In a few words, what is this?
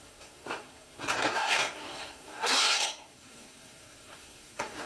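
frying pan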